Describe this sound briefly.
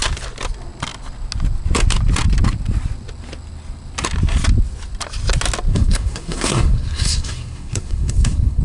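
Plastic CD cases and a disc handled close to the camera.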